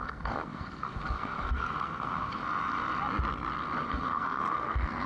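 HM CRE 250F dirt bike's four-stroke single-cylinder engine running steadily at low revs, with gusts of wind thumping on the helmet-camera microphone.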